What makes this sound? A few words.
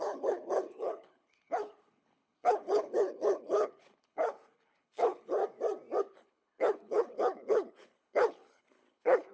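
dog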